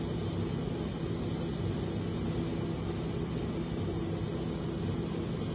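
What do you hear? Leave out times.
Aircraft engine noise heard from inside the cabin of a patrol aircraft in flight: a steady rushing drone with an even low hum, unchanging throughout.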